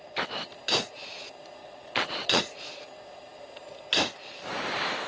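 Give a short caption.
Quick, sharp breaths through an F-16 passenger's oxygen mask, picked up by the mask microphone over the intercom: short rushing hisses, several in close pairs.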